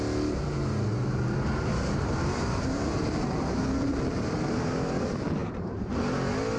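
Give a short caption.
Formula Drift Mustang RTR's V8 engine heard from inside the cabin during a drift run, revving up and down over and over in quick sweeps.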